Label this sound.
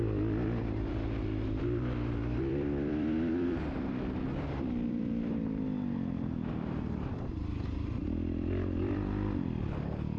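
dirt bike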